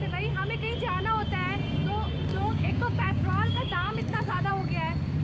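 A woman talking, over a steady low rumble of road traffic.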